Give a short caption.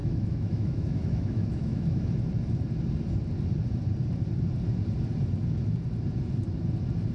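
Steady low rumble of jet engines and rushing air heard inside an airliner's cabin as it climbs after takeoff.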